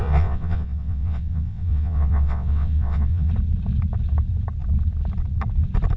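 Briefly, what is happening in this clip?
Inside the cabin of a vehicle driving slowly over a rough dirt road: a steady low rumble from the engine and tyres, with frequent short knocks and clicks as it bumps over the ruts and stones.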